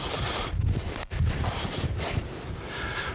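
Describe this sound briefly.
Footsteps and scattered knocks and rustles from someone moving about and handling things, irregular and with no steady rhythm.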